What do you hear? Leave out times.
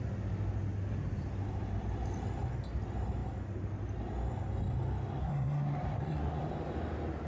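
Caterpillar 993K wheel loader's big diesel engine running under load.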